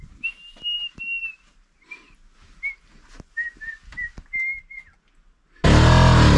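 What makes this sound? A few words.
motorcycle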